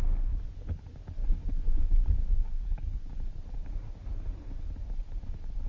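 Mountain bike riding fast down a loose dirt trail, picked up by a helmet-mounted camera: a steady low rumble of tyres over dirt and stones, with many small knocks and rattles from the bike and wind buffeting the microphone.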